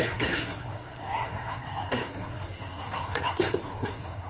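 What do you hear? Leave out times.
Chickens clucking now and then, with scattered sharp clicks and taps and a steady low hum underneath.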